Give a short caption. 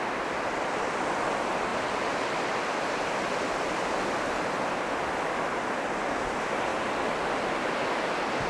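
North Sea surf breaking and washing steadily onto the beach.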